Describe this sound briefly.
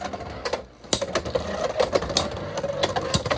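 Two Beyblade X spinning tops whirring against each other in a plastic Xtreme Stadium, with rapid clacks of plastic striking plastic as they collide. Under the clacks runs a steady whir whose pitch sinks slowly as the tops lose spin.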